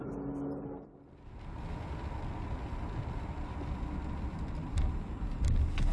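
Road noise of a car driving on a wet road, heard from the dashcam inside it. Near the end come several loud thumps and knocks as a car ahead collides with a turning tanker truck.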